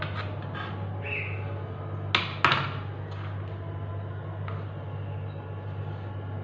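Kitchen utensils clattering: a few scattered knocks and clicks, with two sharp knocks close together about two and a half seconds in, over a steady low hum.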